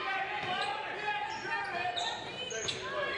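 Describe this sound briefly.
A basketball dribbling on a hardwood gym floor during live play, with sharp bounces heard among indistinct voices of players and spectators calling out throughout.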